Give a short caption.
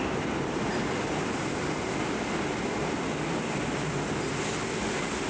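New York City subway R68A train noise, steady and loud, echoing in an underground station.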